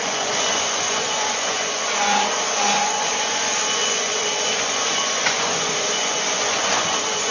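Upright vacuum cleaner running steadily as it is pushed over a hardwood floor: an even motor-and-airflow rush with a thin, steady high whine.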